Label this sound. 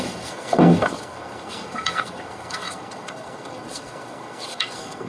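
hammer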